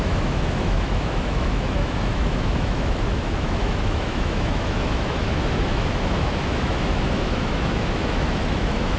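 Steady rushing of a stream or waterfall in a rocky gorge, an even roar of water with no break.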